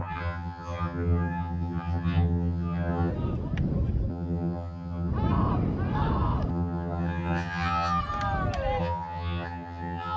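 Players and onlookers shouting across a soccer field, over wind on the microphone, starting after a brief silent gap. From about two-thirds of the way in comes a long, drawn-out shout falling in pitch, with a few sharp claps or smacks.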